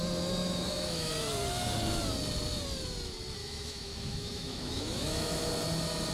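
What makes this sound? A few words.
drone motor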